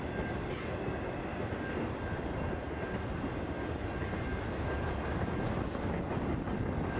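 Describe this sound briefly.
Intermodal freight train of truck trailers on flatcars rolling steadily past at close range: continuous loud rumble of steel wheels on rail, with a faint steady ring and a few brief high squeaks now and then.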